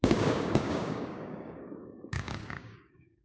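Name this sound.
fireworks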